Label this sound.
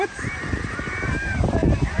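animal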